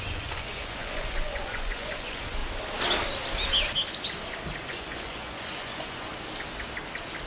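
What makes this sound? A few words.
skillet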